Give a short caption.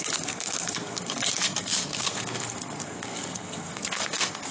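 Irregular crackling and crinkling.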